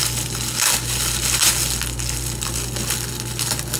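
Plastic bag and bubble wrap crinkling as a tightly wrapped package is pulled open by hand, with two loud sharp crackles a little under a second apart near the start.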